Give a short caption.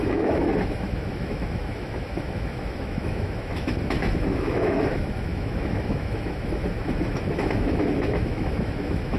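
Passenger train running at speed, heard from inside the carriage.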